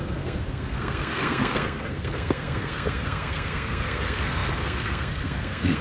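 Small waves washing on a sandy beach, with wind rumbling on the microphone; the wash swells briefly about a second in.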